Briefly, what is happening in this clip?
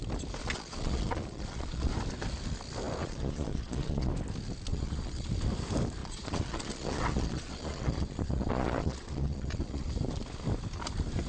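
Mountain bike riding fast down a dirt forest trail, heard through an on-board camera microphone: heavy wind noise buffeting the mic over tyre rumble, with frequent short clattering knocks as the bike goes over bumps.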